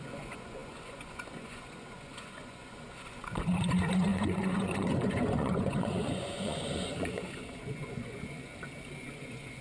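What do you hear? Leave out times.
Underwater sound of scuba divers breathing.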